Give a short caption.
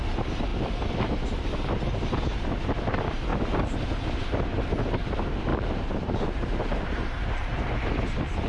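Steady rumble of road and wind noise from a Nissan 300ZX being driven at a constant pace.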